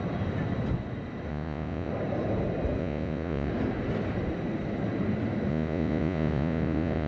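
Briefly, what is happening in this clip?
Boeing 747-400D jumbo jet taxiing, its four jet engines running with a steady noise and a thin high whine. The sound changes abruptly a few times where shots are cut together.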